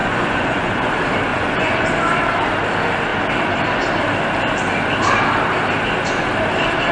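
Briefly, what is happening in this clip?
Steady background noise with faint voices in it.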